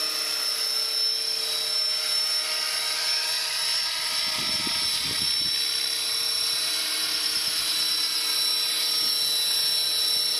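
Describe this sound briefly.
Radio-controlled scale Hughes 500 model helicopter in flight: a steady high-pitched motor whine over rotor noise, its pitch sweeping gently up and down as the model moves about.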